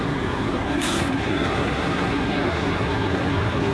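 A vehicle engine running steadily with a low rumble, and a short hiss about a second in.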